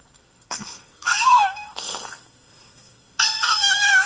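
An infant's high-pitched squealing vocalizations: a short wavering squeal about a second in and a longer one near the end, with brief breathy sounds between.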